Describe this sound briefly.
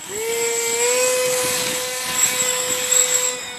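Electric motor and propeller of an EFX Racer RC plane on a 6S LiPo battery, whining.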